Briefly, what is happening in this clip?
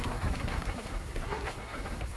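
Mountain bike rolling fast down a dirt singletrack: a steady low rumble of tyres and wind, with frequent clicks and rattles from the bike going over bumps.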